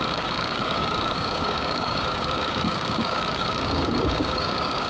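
A steady mechanical hum with a constant tone and a faint fast ticking, with a few soft knocks near the middle and near the end.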